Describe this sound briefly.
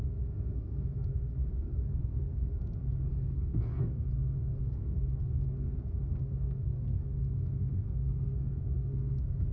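Steady low cabin rumble inside an Airbus A330-200 taxiing with its engines at idle.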